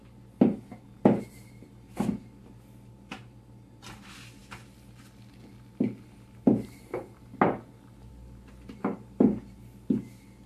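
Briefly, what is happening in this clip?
Wooden rolling pin rolling out flour-tortilla dough on a countertop, giving about a dozen short knocks at uneven intervals as the pin rolls and is set down against the counter. A faint steady low hum runs underneath.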